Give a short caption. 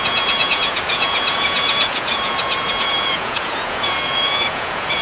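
Peregrine falcon calling.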